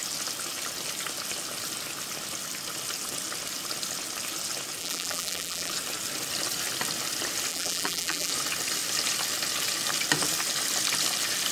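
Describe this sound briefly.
Breaded fish patties deep-frying in hot oil at about 350°F.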